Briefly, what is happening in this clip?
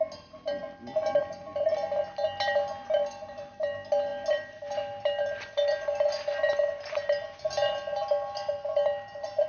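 Cow's neck bell clanking over and over at an uneven pace as the animal moves, each strike ringing at the same bright pitch.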